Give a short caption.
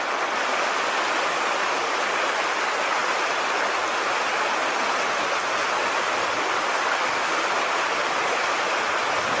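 Steady rushing of shallow stream water running over a riffle.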